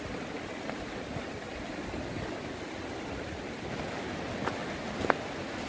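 Steady rush of a mountain stream running over stones, with a couple of sharp clicks of stones underfoot about four and a half seconds in.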